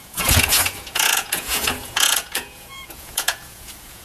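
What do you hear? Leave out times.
Chopper motorcycle being kick-started: a few scattered knocks and clicks from the kick-starter strokes.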